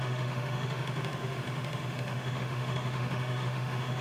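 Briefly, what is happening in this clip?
1958 Atlas Craftsman metal lathe running steadily, its motor and drive humming, while a center drill in the tailstock cuts into a spinning drill-rod bar.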